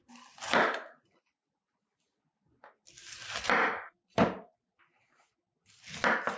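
Kitchen knife cutting through a raw cauliflower head on a wooden cutting board: a few separate crunching cuts, each ending in a knock of the blade on the board, with one sharp knock about four seconds in.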